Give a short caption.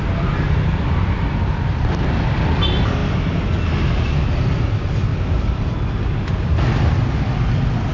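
Steady rumble of street traffic, with no single event standing out.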